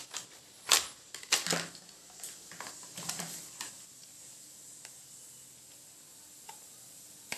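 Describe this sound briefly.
Unboxing handling noise: scattered light clicks and taps as the watch's charger and packaging are handled.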